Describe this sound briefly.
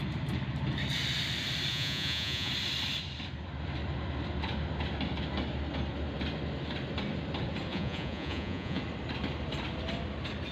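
GE U20C (GEU-20) diesel-electric locomotive passing close, its diesel engine running with a steady low drone.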